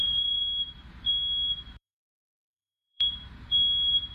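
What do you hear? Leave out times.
Smoke alarm sounding, high beeps in groups of three with a short pause between groups, set off by firework smoke filling the room. The sound cuts out completely a few times.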